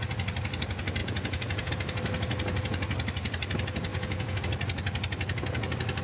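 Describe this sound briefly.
A wooden fishing boat's inboard engine running steadily while under way, with a fast, even knocking pulse.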